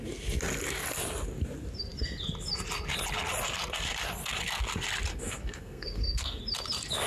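Cats eating dry kibble from a plastic plate: irregular sharp crunches and clicks of the pellets being bitten and chewed. Short, high bird chirps come twice, about two and a half seconds in and again near the end.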